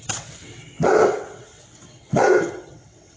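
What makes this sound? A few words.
dog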